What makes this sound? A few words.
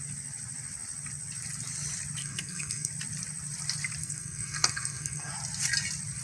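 eel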